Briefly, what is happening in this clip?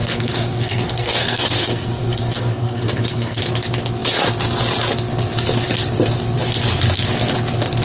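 Gift-wrapping paper being torn and crumpled by hand: irregular rips, rustles and crinkles, some sharp and loud, over a faint steady low hum.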